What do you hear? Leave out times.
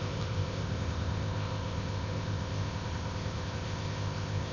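New Holland TL80 tractor's diesel engine running steadily under load, driving an irrigation pump; a constant low drone that does not change speed.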